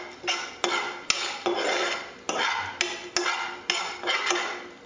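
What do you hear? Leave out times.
A steel spoon scraping and tapping across a nonstick frying pan, stirring chopped dry fruits and nuts as they dry-roast.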